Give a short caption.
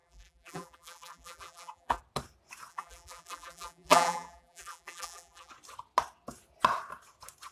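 Hand-kneading a semi-soft flour dough in a bowl: irregular soft knocks and slaps as the dough is pressed and turned against the bowl.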